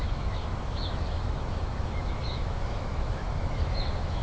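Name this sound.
wind noise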